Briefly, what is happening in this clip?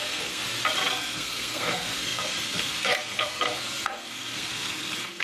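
Diced bell peppers sizzling in a hot stainless steel skillet.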